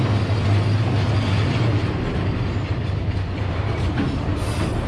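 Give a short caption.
Railway tank wagons of a long freight train rolling past at close range: a steady rumble of wheels on rails, with scattered irregular clicks and knocks.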